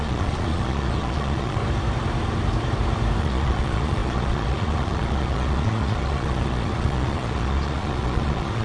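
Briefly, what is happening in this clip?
Road vehicles idling steadily: a constant engine rumble with a steady hum, unchanging throughout.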